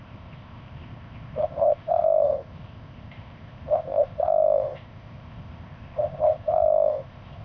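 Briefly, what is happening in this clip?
Spotted dove cooing.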